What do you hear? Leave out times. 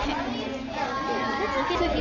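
Many children talking at once in a classroom, overlapping chatter with no single voice standing out.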